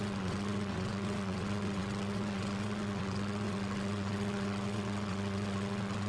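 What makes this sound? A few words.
lawn mower engine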